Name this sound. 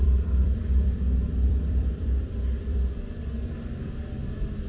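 ride car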